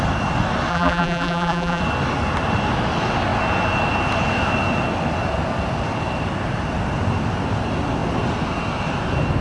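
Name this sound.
jet airliner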